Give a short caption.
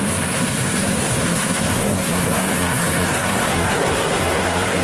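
Kubota DC-95 combine harvester running steadily at working speed while cutting rice: its diesel engine and the cutting and threshing gear make a constant, loud drone.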